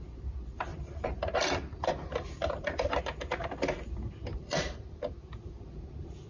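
Small plastic clicks and scrapes as a plastic bobbin is set into the drop-in bobbin holder of a Brother CS6000i sewing machine, then one sharp snap a little after four and a half seconds in as the clear bobbin cover clicks shut.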